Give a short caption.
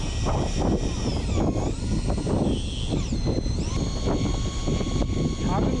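Strong wind buffeting the microphone over the sea runs throughout.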